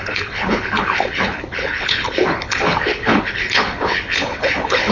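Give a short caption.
Close-miked chewing while eating by hand: soft, irregular wet mouth clicks and smacks, fairly quiet.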